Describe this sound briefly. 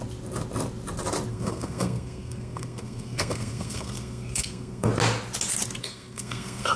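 Scattered light clicks, taps and rustles of hands handling an M.2 SSD and its clip-on heatsink and a plastic protective film, over a steady low hum.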